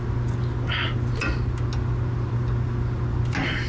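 A few sharp metal clicks of open-end wrenches on the fuel filter's threaded line fitting as it is broken loose, the loudest about three and a half seconds in, over a steady low hum.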